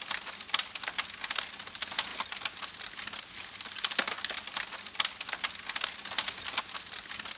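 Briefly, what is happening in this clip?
Fire crackling: a dense, irregular run of small pops and snaps like burning wood.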